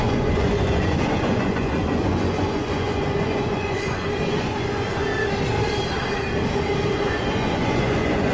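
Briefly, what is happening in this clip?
Intermodal freight train's double-stack well cars and trailer cars rolling past at speed: steel wheels rumbling and clacking over the rails, with a thin wheel squeal coming and going.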